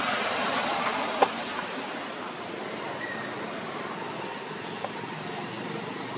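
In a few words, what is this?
ambient noise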